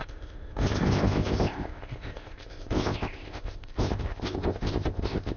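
Rapid flurry of punches and slaps landing on a freestanding man-shaped punching dummy, a dense run of sharp smacks starting about half a second in.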